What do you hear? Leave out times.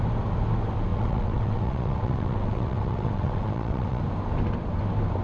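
Jeep engine running as the vehicle drives along a mountain road, heard from a camera mounted on the hood, with a steady low engine drone over road noise.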